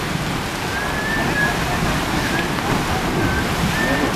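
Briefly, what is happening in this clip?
Steady rushing wash of rain and moving floodwater, an even noise that holds at one level throughout.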